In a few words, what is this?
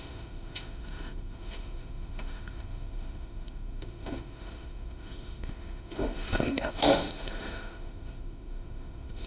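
heat press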